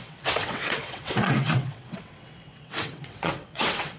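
Plastic carrier bag rustling, with short clicks and light knocks as packets and plastic jars are handled, coming in about six brief bursts.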